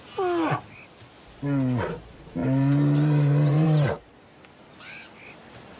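An animal calling three times in low, drawn-out, pitched calls, each dropping in pitch at its end; the third, about a second and a half long, is the longest and loudest.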